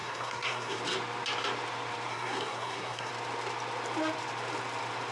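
Wooden spoon stirring wort in an aluminium brew pot, with scattered light knocks of the spoon against the pot, over a steady low hum.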